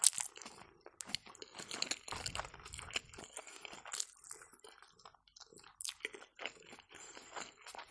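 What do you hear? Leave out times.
Close-up chewing and crunching of lettuce-wrapped rice pancakes, with many irregular short crunches and clicks.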